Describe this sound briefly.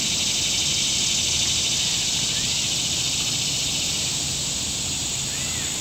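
Outdoor ambience: a steady high hiss over a low rumble.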